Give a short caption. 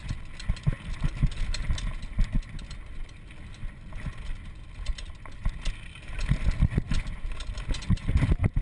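Mountain bike riding fast down a rough dirt trail.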